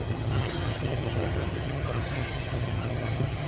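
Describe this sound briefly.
Freight cars of a long CPKC manifest freight train rolling past: a steady rumble of steel wheels on rail.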